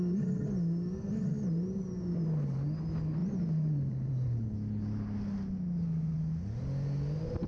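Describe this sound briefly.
A 2018 Sea-Doo RXP-X 300 personal watercraft at speed: its supercharged three-cylinder Rotax engine, fitted with a Riva Racing Stage 2 kit and free-flow exhaust. The revs rise and fall again and again, with a thin high whine that follows the engine note.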